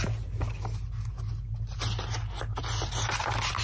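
Pages of a large picture book being turned and handled: a run of papery rustles and crinkles, busiest about three seconds in, over a low steady hum.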